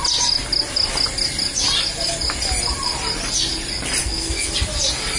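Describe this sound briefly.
Crickets chirping at dawn.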